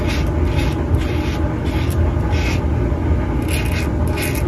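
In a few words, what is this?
safety razor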